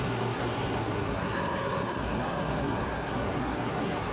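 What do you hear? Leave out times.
Steady city traffic noise, an even wash of road vehicles with no single event standing out.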